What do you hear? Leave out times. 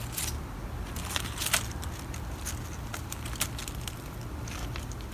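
Fox squirrel eating close up: an irregular run of crisp crackles and clicks as it gnaws and crunches its food.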